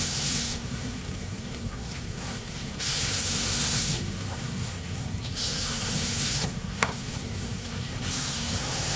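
Rag wiping over a freshly stained oak table top, taking off excess stain: five soft hissing strokes, each about a second long, with a few light ticks between them over a steady low hum.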